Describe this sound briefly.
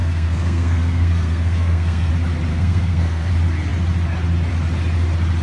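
Boat's outboard motor running steadily at low speed.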